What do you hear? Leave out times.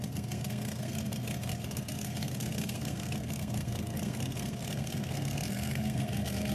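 Pulling tractor's racing engine with open exhaust headers idling steadily.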